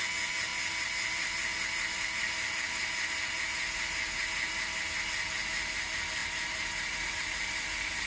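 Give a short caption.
WORX WX240 mini electric screwdriver's small motor and gearbox running under load, turning a drill bit into a square steel tube.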